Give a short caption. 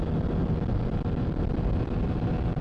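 TVS Apache RTR 200 4V single-cylinder engine accelerating hard under full run-up.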